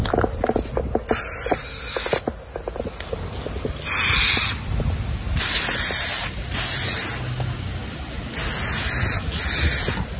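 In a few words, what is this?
spray can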